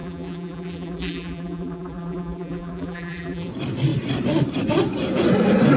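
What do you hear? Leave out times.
Farrier's hoof knife and rasp scraping and paring the horn of an overgrown pony hoof, a rough steady scraping broken by a few sharp clicks.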